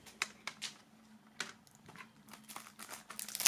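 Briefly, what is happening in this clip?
Clear plastic shrink-wrap crinkling as it is peeled off a CD jewel case.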